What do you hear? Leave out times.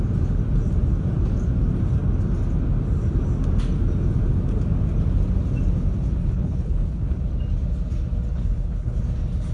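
Steady low rumble of a car ferry's engines, heard aboard while it crosses.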